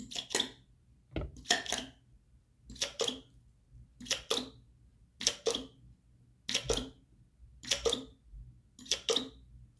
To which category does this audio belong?
Sound effects > Objects / House appliances